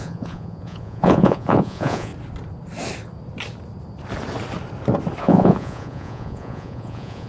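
Footsteps on a concrete driveway, with a few short knocks and rustles as a rain jacket and gear are set into a pickup truck's bed.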